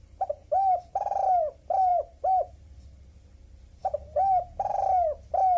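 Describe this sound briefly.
Spotted dove (tekukur) calling.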